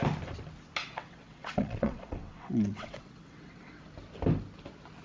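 Cardboard shoebox and trainers being handled: a series of separate knocks and clicks, with the loudest thump about four seconds in.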